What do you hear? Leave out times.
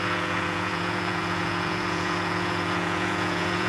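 Dominator gyroplane's engine and pusher propeller running at high power, growing steadily louder as it comes closer.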